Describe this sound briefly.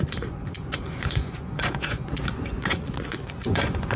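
Hand tools stripping old upholstery off a sofa frame: rapid, irregular sharp clicks and snaps as a staple lifter and pliers pry staples out of the wooden frame.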